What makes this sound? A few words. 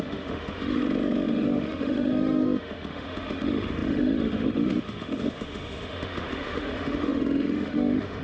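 motorcycle engine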